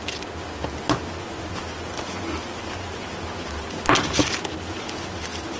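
Small plastic 2.0 mm pin-header connector being cut in two: a light click about a second in, then a single sharp snap about four seconds in as the plastic cuts through, followed by a few faint ticks.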